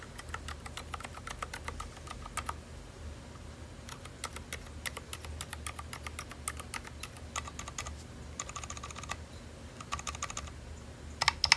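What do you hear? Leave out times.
Typing on a custom HHKB-layout mechanical keyboard fitted with ZealPC Zilent V2 silent tactile switches: quick runs of damped keystrokes.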